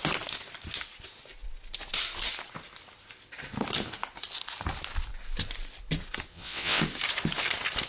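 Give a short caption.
Stapler being worked on paper over and over: sharp clicks and snaps in quick clusters, with paper rustling and crinkling between them and short pauses now and then.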